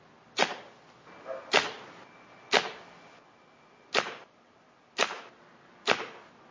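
Compound bow shots in quick succession: six sharp cracks, about one a second, each the string's release with the arrow tearing through a paper sheet and striking the target a few yards away, as the bow is paper-tuned.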